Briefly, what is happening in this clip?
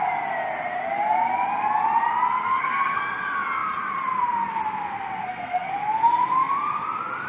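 Fire engine siren wailing.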